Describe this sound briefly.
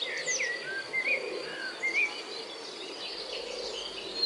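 Many birds chirping and calling over a steady, high insect trill.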